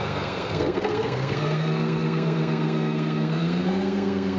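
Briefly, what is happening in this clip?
Engine of a Walker T27i riding mower, a Kohler EFI V-twin, running under way.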